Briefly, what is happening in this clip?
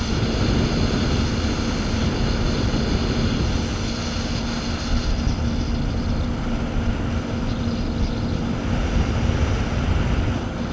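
Jet ski engine running steadily at speed, a constant droning hum over the rush of water churned up in its wake.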